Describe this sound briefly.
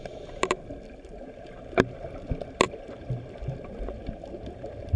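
Scuba regulator exhaust bubbles heard underwater through a camera's waterproof housing.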